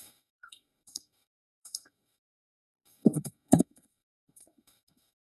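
Computer keyboard keys and mouse buttons clicking sparsely, with a louder cluster of clicks near the middle.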